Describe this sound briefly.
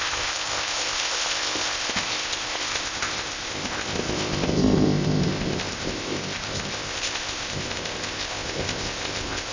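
Steady rain falling in a forest, with scattered close drops ticking.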